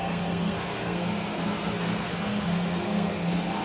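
A steady low hum that swells and fades slightly, over a constant background of noise.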